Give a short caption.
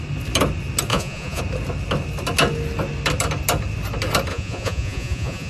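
Irregular light clicks and metallic taps of hand tools and metal fittings as a brake line is fitted, over a faint steady hum.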